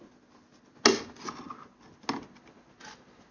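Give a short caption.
Hard plastic clicks and knocks as a monitor's stand neck is worked loose from its mount and set down. A few separate knocks.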